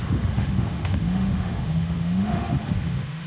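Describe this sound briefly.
Rally car engines revving hard as several cars pass one after another on wet tarmac, the pitch climbing and dropping repeatedly through gear changes and throttle lifts. The first car is a Honda Civic hatchback accelerating away.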